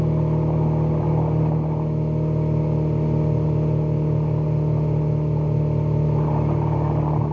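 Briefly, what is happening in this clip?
Outboard motor on a small aluminum fishing boat running steadily at speed, its pitch holding nearly constant.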